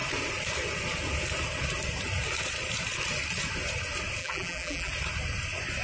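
Paper rustling and crackling in short, irregular clicks as a glued paper envelope is handled and pried open by hand, over a steady low rumble.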